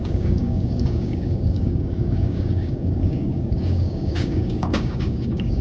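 A steady low rumble with faint scattered taps, and a sharper click near the end.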